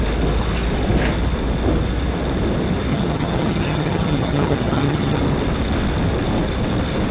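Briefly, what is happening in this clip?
Onboard sound of a small racing kart running flat out on tarmac.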